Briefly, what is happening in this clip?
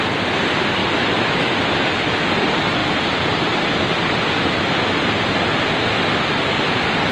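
Swift river rushing over boulders in white-water rapids.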